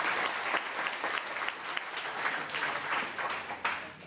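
Audience applauding, a dense patter of many hand claps that dies away near the end.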